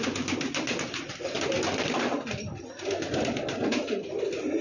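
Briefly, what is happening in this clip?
Domestic pigeons cooing in a loft.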